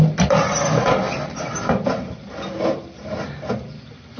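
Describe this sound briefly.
A live feeder rat scrabbling inside a metal bowl, its claws scratching with irregular sharp knocks.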